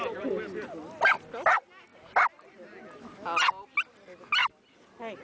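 A dog barking, about six sharp barks at uneven intervals, starting about half a second in.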